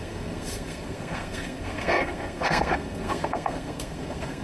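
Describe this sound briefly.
Stainless steel frying pan clanking and scraping on an electric stove's coil burner: a handful of sharp metal knocks, some with a short ring.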